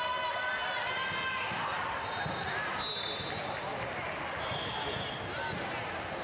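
Noise of a busy indoor volleyball hall: many voices talking and calling, volleyballs bouncing on the hardwood floor and sneakers squeaking. A sustained tone sounds for about two seconds near the start.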